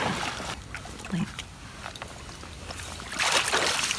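Black retriever wading through shallow marsh water with a retrieved duck: quiet sloshing and splashing, louder from about three and a half seconds in.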